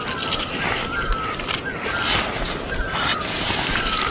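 A bird calling in the background, a short thin call repeated about once a second, with a few faint clicks.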